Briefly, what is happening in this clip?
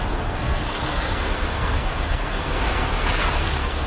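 A vehicle driving along a hill road: a steady low rumble of engine and road noise.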